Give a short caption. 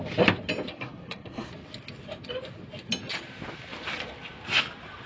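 Ratchet wrench clicking in short runs and metal tools knocking on the bolts of a seized brake wheel cylinder.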